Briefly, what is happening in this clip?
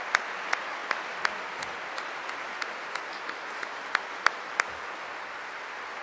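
Audience applauding steadily.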